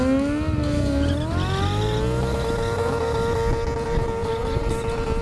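Stunt motorcycle engine revving up sharply, climbing again in steps, then held at a steady high pitch, as the rear tyre spins and smokes in a burnout.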